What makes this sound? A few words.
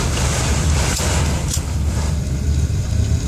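lighter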